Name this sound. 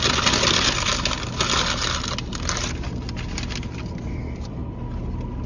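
food wrapper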